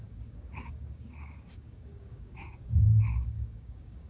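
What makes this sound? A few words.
pen on paper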